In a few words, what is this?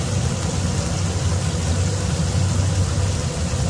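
frying meat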